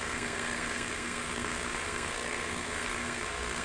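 A steady low electrical hum over a faint hiss, unchanging throughout, with no distinct event.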